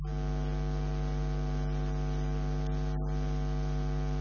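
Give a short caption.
Steady electrical hum, a low buzz with many overtones, unchanging throughout.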